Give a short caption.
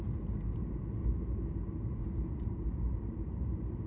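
Steady low rumble inside the cabin of a Boeing 737-800 taxiing after landing: its CFM56 engines idling and the wheels rolling over the taxiway.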